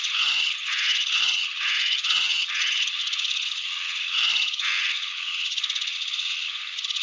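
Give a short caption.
Dense, continuous chorus of small calling animals, steady and high-pitched.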